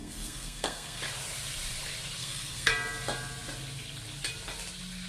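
Galangal and Indonesian bay leaves sizzling with chilies, shallots and garlic in hot oil in a steel wok, stirred by a metal spatula that scrapes and knocks on the pan. A handful of sharp knocks, the loudest a ringing metallic clang about three seconds in.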